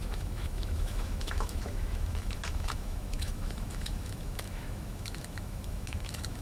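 Small sharp clicks and taps of metal buckles and ring hardware on a shiny black high-heel sandal's straps being fastened by hand, coming irregularly over a low steady hum.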